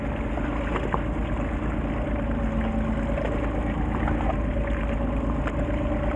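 Fishing boat's engine running steadily with a constant low rumble and hum, with water and wind noise over it and a few faint clicks.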